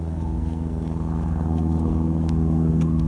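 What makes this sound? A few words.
engine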